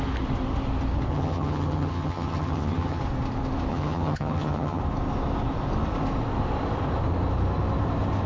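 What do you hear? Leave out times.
Steady engine and road rumble inside a moving bus, with a faint steady hum and a few light clicks.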